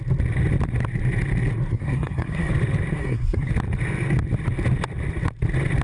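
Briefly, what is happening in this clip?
Ski running over snow, heard through a camera fixed to the ski tip.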